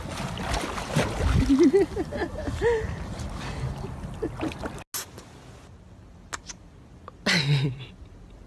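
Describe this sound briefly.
Water sloshing and splashing against a wooden dock.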